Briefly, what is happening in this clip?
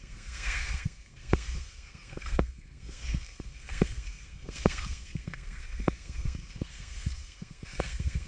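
Skis scraping and hissing through soft, chopped-up spring snow in repeated turns, heard from a camera worn by the skier, with frequent sharp knocks and a low wind rumble on the microphone.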